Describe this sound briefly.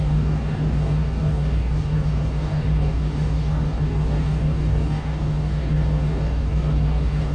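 A 1-ton truck's engine idling steadily, a low even hum heard from inside the cab while the truck waits in traffic.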